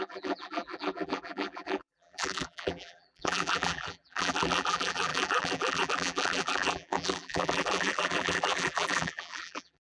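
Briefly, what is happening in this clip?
Small hand saw cutting dry branches for firewood, in quick, regular back-and-forth strokes.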